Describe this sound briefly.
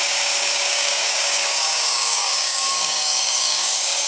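Angle grinder cutting through steel with a cut-off disc: a loud, steady, hissing grind with a faint whine over it.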